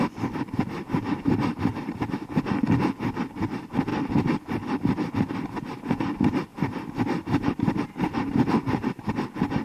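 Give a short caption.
Wind buffeting and handling noise on a hand-held action camera's microphone during a run: a steady, fluttering low rumble.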